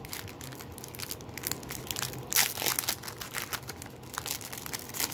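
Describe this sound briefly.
Foil wrapper of a trading card pack crinkling and tearing as it is ripped open by hand.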